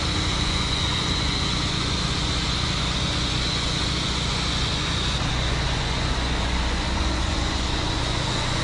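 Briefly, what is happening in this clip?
Heavy diesel truck engine running steadily at idle, with a thin steady high whine over it.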